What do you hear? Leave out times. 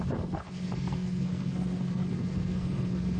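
Motorboat engine running steadily under load, towing an inflatable tube, with wind buffeting the microphone and the wake rushing behind. The engine note holds one pitch.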